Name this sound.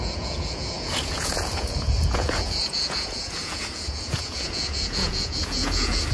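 insect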